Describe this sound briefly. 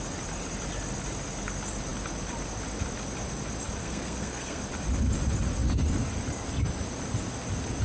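Steady high-pitched drone of an insect chorus, crickets or cicadas, with a few faint short chirps scattered through it. A short cluster of low thumps.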